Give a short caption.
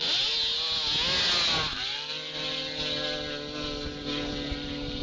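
Racing snowmobile engines at an ice drag race. They hold a steady buzzing note.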